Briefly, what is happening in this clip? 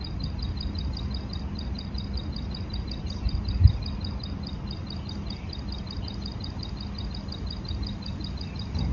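Rice-paddy ambience.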